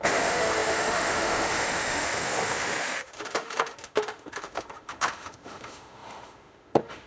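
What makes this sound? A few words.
power tool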